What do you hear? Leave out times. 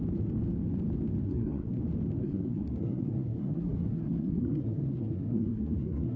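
Cabin noise of a Boeing 737-800 with its CFM56 jet engines at high thrust during departure: a steady, deep, loud rumble that does not change.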